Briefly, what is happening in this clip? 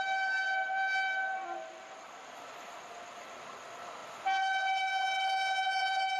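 WAP-7 electric locomotive sounding two long horn blasts as it approaches.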